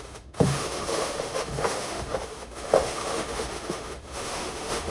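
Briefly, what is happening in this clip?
Paper crinkling and rustling as it is handled, with a few brief sharp clicks.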